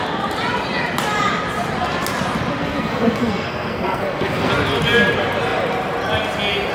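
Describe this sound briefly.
Badminton rally.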